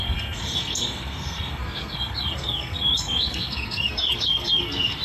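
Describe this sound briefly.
Towa-towa songbirds singing steady runs of quick, high chirping and twittering notes, over a low background rumble.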